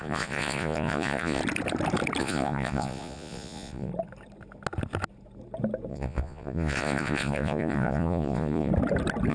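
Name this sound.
scuba bubbles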